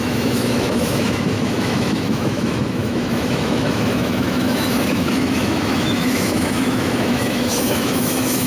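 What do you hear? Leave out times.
Double-stack intermodal freight cars rolling past, a steady rumble with wheels clicking over rail joints and thin squeals at times.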